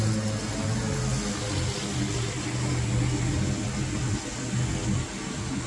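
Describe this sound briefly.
Husqvarna Z454XS zero-turn mower's engine running steadily under load with the blades engaged, cutting thick, tall grass.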